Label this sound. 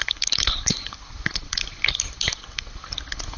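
facial roller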